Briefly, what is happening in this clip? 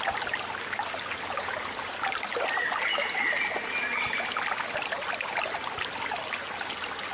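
Shallow water trickling steadily, full of small ticks and splashes. A few brief higher-pitched sounds rise over it now and then.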